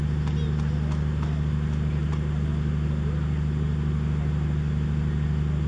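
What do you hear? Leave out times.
Steady low-pitched mechanical hum of several even tones that does not change, with faint distant voices now and then.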